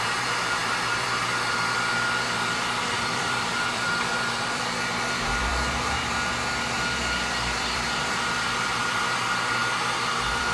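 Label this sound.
heat gun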